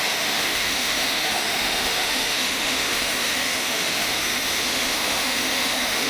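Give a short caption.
Large band sawmill running steadily with its blade ripping lengthwise through a thick slab of old teak.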